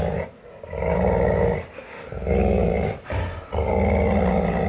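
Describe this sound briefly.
Pit bulls growling nose to nose while contesting a small ball held between their mouths, in four long bouts with short breaks between them.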